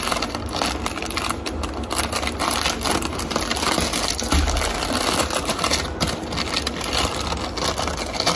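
Packaging crinkling and rustling as it is handled: a dense run of crackles and small clicks that thins out near the end.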